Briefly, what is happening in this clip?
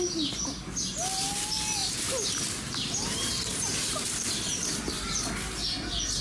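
Small birds chirping: a steady run of short, high, falling chirps, many overlapping.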